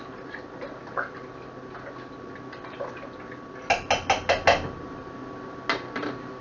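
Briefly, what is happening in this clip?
Light, sharp clicks and taps over a faint steady background.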